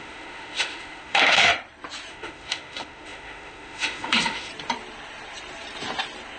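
A black plastic ladle knocking and scraping against a stainless steel skillet as pork ribs simmering in water are stirred. It comes as a few separate clatters, the loudest about one and a half seconds in, over a low steady background.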